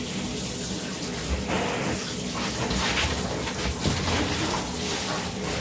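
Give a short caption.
Water spraying from a handheld shower head onto a soapy Yorkshire Terrier puppy and the bathtub as the shampoo is rinsed out: a steady hiss and splash.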